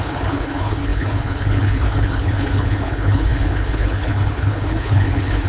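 Steady low mechanical hum with a few faint steady tones over an even hiss, like a running appliance or fan.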